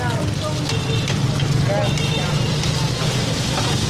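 Cubes of taro rice-flour cake sizzling in hot oil in a cast-iron pan. Two metal spatulas click and scrape against the pan now and then as they stir.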